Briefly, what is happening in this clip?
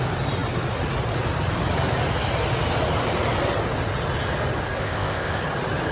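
Steady city street traffic: motorbikes and cars running and passing close by, over a constant low rumble.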